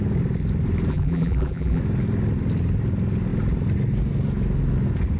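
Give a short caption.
Small fishing boat's engine running steadily and loudly at close range.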